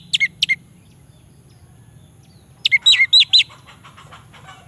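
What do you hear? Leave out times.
Male orange-headed thrush singing.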